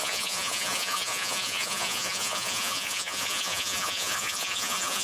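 Thin streams of water falling off a moss-covered rock face and splashing onto wet stones: a steady splashing made up of many small drips.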